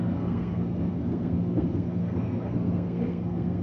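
A train running, heard from on board: a steady rumble with a constant low hum.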